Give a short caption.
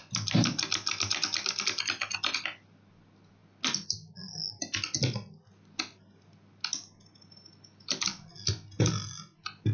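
Razer Huntsman Mini 60% optical keyboard clacking under gaming keypresses.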